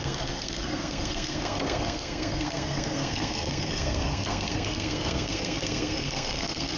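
An OO gauge Mainline J72 tank locomotive running slowly and quietly: its small electric motor whirs steadily, with a few light clicks of the wheels on the track, the sharpest about one and a half seconds in.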